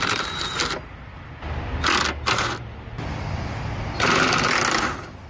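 Cordless impact driver hammering in four bursts, a long one, two short ones and another long one, backing out rusty radiator and condenser fan bolts.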